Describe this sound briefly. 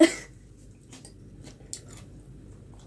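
Crunchy snack chips being chewed.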